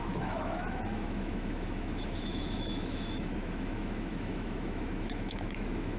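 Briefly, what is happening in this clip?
Car engine and road noise heard from inside the cabin, a steady hum and rush.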